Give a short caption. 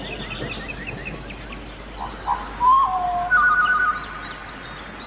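Birds singing over a steady outdoor hiss: a quick run of high chirps.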